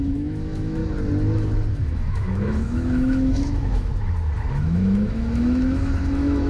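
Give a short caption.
BMW E30's swapped-in M54B30 straight-six heard from inside the cabin, revs rising and falling several times over a low cabin drone.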